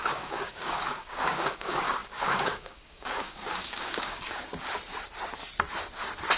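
Paintbrush laden with thick water-based paint being worked over a speaker cabinet's surface: brisk back-and-forth scraping strokes, about two a second.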